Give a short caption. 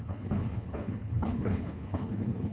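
Passenger train coaches rolling along the track, heard from the side of a moving coach: a steady low rumble of wheels on rail with irregular sharp clacks as the wheels cross rail joints.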